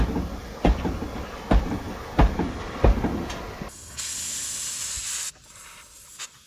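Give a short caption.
Cutting torch hissing steadily as it burns through a rusty steel truck frame rail, in two stretches that stop abruptly.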